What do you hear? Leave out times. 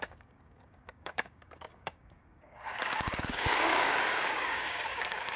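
A Parkside Performance PPBH 1600 A1 25-joule corded SDS-Max hammer drill in chisel mode, hammering a chisel bit into a concrete paving stone in long bursts.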